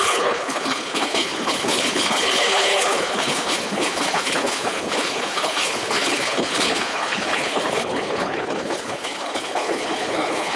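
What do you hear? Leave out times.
Train of old-type passenger coaches hauled by steam locomotive C61 20, heard through an open coach window: steady running noise with the clatter of wheels over rail joints.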